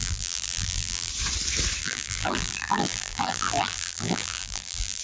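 Dachshund puppies making short play cries while wrestling in grass, a quick run of about seven about halfway through.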